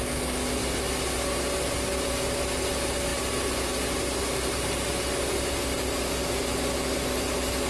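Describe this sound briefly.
Large mobile crane's diesel engine running steadily while it holds and hoists a heavy load: a constant drone with a low rumble and a steady hum.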